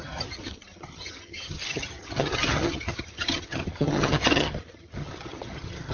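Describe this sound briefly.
Dirt bike rolling down a rough, rooty dirt trail: an irregular clatter of knocks, rattles and crunches as the tyres and chassis go over the bumps.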